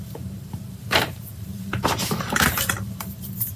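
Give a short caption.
Hands handling drawing things on a table: a black marker being capped and set down, and the sheet of paper being shifted. This gives a few sharp clicks.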